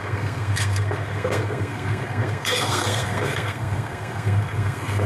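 A utensil scraping and clinking against an aluminium cooking pot as cooked rice is stirred and loosened, a few separate clatters with the loudest about three seconds in. A steady low hum runs underneath.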